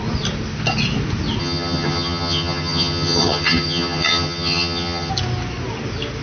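Spoon and fork clinking and scraping against a plate during a meal, with a few sharp clinks about three to four seconds in.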